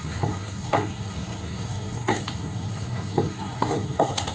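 A wooden spatula stirring a thick curry in a non-stick kadai, knocking and scraping against the pan in scattered short knocks that come more often in the second half, over a steady low hum.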